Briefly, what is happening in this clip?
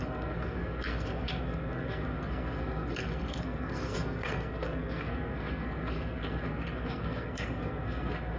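Close-miked chewing of broccoli and shrimp.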